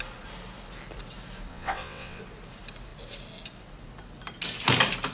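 Cutlery clinking against dinner plates and glassware, in scattered light taps, with a louder, longer clatter about four and a half seconds in.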